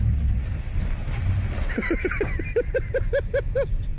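Ford F-250's 460 big-block V8 running steadily in a low rumble. About two seconds in, a quick run of about ten short pitched chirps comes over it, roughly five a second.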